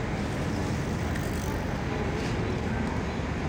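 Steady city street traffic noise, an even, unbroken background with no distinct events.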